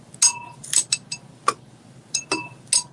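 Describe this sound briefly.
Metal electrodes of a water electrolysis tester clicking and clinking against two glass beakers as they are set in place: about nine sharp, irregular clicks, a few with a brief glassy ring.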